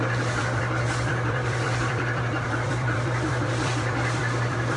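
A German Shepherd panting in the bathtub while being scrubbed, over a steady low hum.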